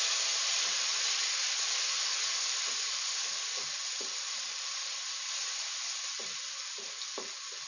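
Grated tomato sizzling in hot oil in a wok, the sizzle slowly fading, while a wooden spatula stirs and scrapes against the pan.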